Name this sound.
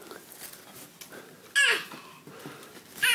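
toddler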